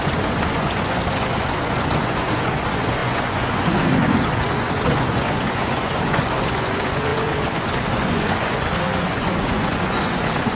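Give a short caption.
Steady rain falling on a wooden pier and the water around it, an even hiss throughout.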